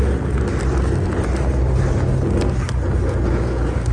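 Handheld butane canister torch burning with a steady rushing flame sound as it is held to split kindling to light it, with a few faint ticks along the way.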